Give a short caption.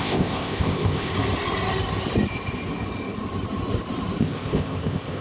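Passenger train running at speed, heard through an open coach window: a steady rumble of wheels on the rails with frequent knocks.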